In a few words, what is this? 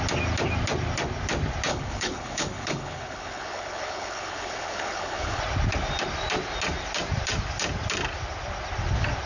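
hand tool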